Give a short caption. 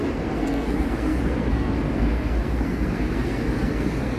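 Steady low outdoor rumble with no single sound standing out, the kind of blended background of a seafront.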